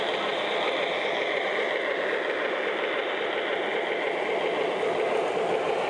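An O gauge model train rolls past close by on three-rail track: a model diesel locomotive followed by a string of hopper cars, giving a steady rolling rumble.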